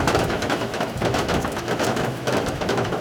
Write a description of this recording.
Sv. Urban church, rain and wind, rain drops on metal porch roof, (PCM D-50)